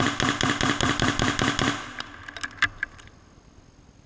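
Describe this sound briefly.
FN SCAR 17 rifle shooting into a CRT television, about two dozen loud shots.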